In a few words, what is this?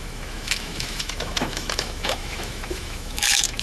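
pill bottle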